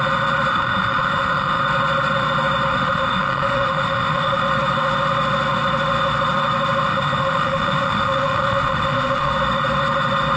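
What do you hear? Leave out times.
Fadal VMC5020A CNC vertical machining center running without cutting.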